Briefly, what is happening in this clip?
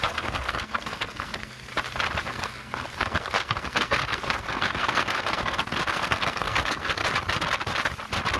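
Twin outboard motors running at speed, a steady low drone under the rush of wake water and wind buffeting the microphone.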